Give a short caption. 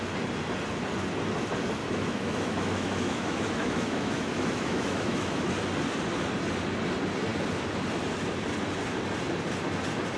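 Freight cars of a mixed freight train (covered hoppers and boxcars) rolling past close by, steel wheels rumbling and clacking on the rails, steady and loud throughout.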